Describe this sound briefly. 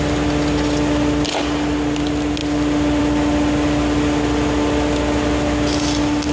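Steady machine hum at one fixed pitch, with a few clicks and knocks.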